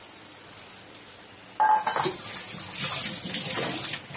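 A utensil clinks sharply against a nonstick frying pan, then about two and a half seconds of loud sizzling and clatter follow as the egg, onion and green chilli omelette mixture fries in mustard oil.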